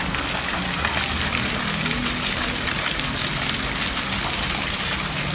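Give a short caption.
Small decorative fountain jets splashing into a shallow pool: a steady hiss of falling water.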